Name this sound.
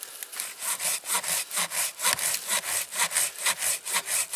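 handsaw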